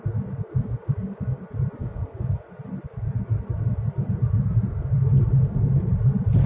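A car's road and wind noise heard from inside the cabin: a loud, fluttering low rumble. Near the end a hiss joins in suddenly as the tyres reach the deck of a one-lane bridge.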